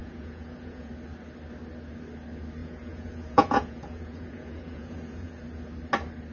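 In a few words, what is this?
air blower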